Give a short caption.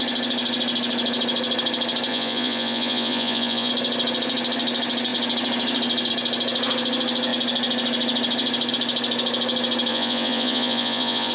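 Wood lathe running with a steady hum and a high whine, while a spindle gouge cuts the spinning bottle-stopper blank, the cutting heard as a hiss that comes and goes.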